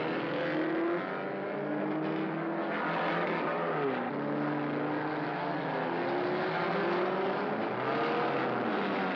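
A field of racing touring cars accelerating away together from a race start. Several engines rev at once, their pitches climbing and then dropping at gear changes.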